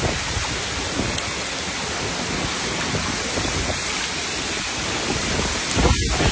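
Hurricane wind buffeting a phone microphone, with heavy rain and churning floodwater. The noise is steady and deep-toned, and it grows louder about six seconds in.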